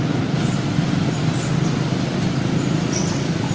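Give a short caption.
Outdoor ambience: a steady low rumble with short, high bird chirps scattered throughout.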